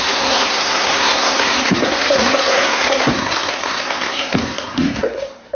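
Audience applauding at the end of a talk: dense, steady clapping that starts at once and dies away near the end.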